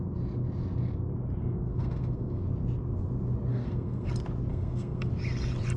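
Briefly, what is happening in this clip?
A motor running steadily.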